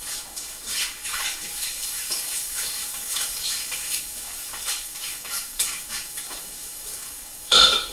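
Spoon and spatula stirring inside a slow cooker's pot: repeated light scraping and clicking against the pot, with one loud knock near the end.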